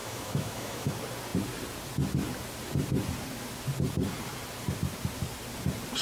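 Soft, low taps and thumps from a heated nakwha burning iron being dabbed and pressed onto hanji paper, several coming in quick pairs. There is a brief papery scrape about six seconds in.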